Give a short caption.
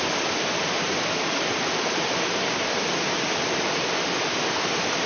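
Steady rushing of flowing river water, an even hiss that does not change.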